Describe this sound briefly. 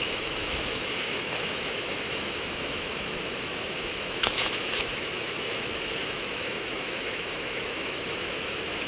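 Skyartec Wasp V3 electric RC helicopter running on the ground: a steady whirr of its motor, gears and rotor.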